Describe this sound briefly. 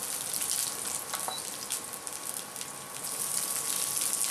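Sliced onions sizzling in hot oil in a stainless-steel kadai: a steady hiss with small crackles, while shredded cabbage is dropped in by hand. A faint steady high tone runs underneath.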